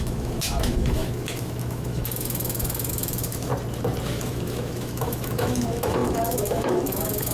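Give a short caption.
Bicycle drivetrain turned by hand on a stand: the chain runs over the 11-speed cassette with rapid clicking and rattling as the SRAM rear derailleur shifts across the cogs, a test of shifting on a freshly fitted cable whose tension turns out a little loose.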